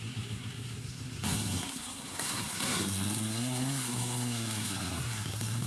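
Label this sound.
motorcycle engine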